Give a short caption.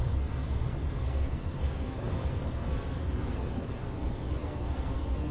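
Outdoor ambience dominated by a steady low rumble of distant traffic.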